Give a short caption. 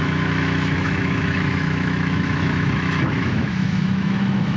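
High-pressure drain jetter's engine and pump running steadily under load, a constant drone with a hiss on top, while the jetting hose works in a blocked, flooded drain.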